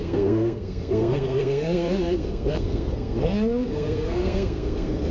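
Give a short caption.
Motocross bike engine heard from on board, revving up through the gears and dropping back at each shift, over and over as it accelerates and slows along a dirt track.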